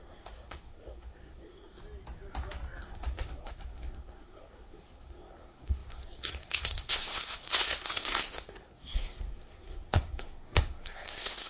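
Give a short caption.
Foil trading-card pack wrappers being torn open and crinkled by hand, in several short bursts of ripping and rustling.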